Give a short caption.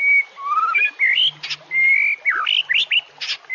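White-rumped shama (murai batu) singing: loud phrases of varied whistles, rapid trills and chirps, with short pauses between phrases.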